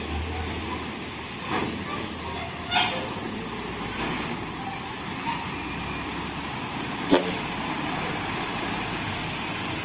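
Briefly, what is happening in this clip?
UD Trucks Quester GWE 280 tractor unit's diesel engine running.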